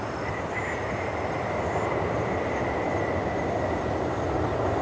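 Boeing 747-400's Pratt & Whitney PW4056 engines running on the landing rollout just after touchdown: a steady rumble that slowly grows louder, with a thin steady whine from about half a second in.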